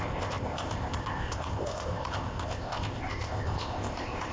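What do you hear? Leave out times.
A horse's hooves clip-clopping on a paved street.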